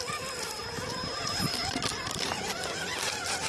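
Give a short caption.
RC scale rock crawler on a Carisma Coyote chassis crawling over loose dirt and stones.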